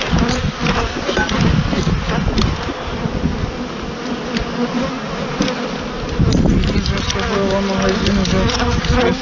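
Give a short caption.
Honeybees buzzing in a steady hum over an open hive.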